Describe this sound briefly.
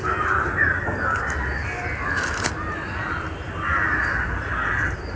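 Crows cawing over and over, several birds calling in ragged, overlapping bouts.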